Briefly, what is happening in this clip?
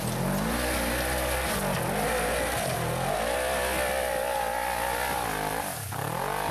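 Polaris RZR side-by-side engine revving hard under load as it claws up a steep dirt hill. The revs rise and fall repeatedly.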